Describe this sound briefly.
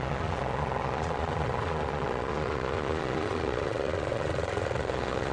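Eurocopter AS350 Écureuil helicopter hovering and manoeuvring low with a load slung on a long line.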